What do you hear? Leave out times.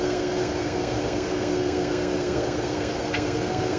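Kebab patty shallow-frying in hot oil in a pan: a steady, quiet sizzle with a couple of faint pops, over a steady low hum.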